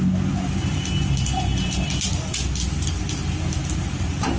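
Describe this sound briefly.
A steel spatula tapping and scraping against a nonstick pan in a string of sharp clicks, with soft sizzling from a moong dal egg dosa cooking. A steady low hum runs underneath.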